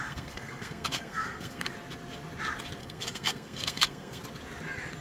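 Small plastic parts of a toy car gearbox and its motor frame clicking and tapping as they are handled, with a few sharp clicks in two clusters about a second in and toward the end.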